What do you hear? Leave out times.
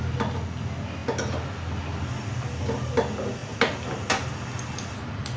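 Steel spoon clicking and scraping against a small pan while cashews and almonds are stirred in hot ghee: about ten irregular clicks, over a low steady hum.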